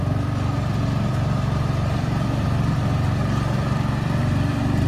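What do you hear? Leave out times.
The small engine of a Hasatsan H 130 self-propelled hazelnut harvester runs steadily.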